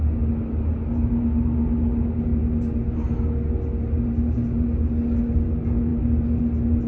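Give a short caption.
Schindler hydraulic elevator's pump motor humming steadily over a low rumble as the car rises, heard from inside the cab.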